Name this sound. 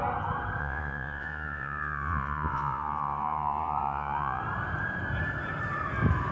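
siren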